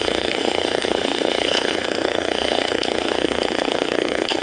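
Motorised Lego Technic bike running, its small electric motor and plastic gears whirring steadily as it rolls slowly over a wooden floor, with three sharp clicks.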